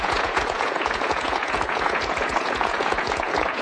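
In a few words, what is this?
applause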